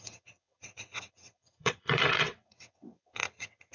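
AA batteries clicking and clinking against each other and against a plastic three-cell battery holder as they are handled and fitted. There are a few light clicks and one louder clattering scrape about two seconds in.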